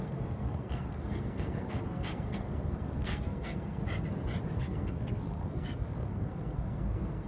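Shiba Inu panting in a run of short quick breaths, about three a second, that stops about five and a half seconds in, over a steady low rumble.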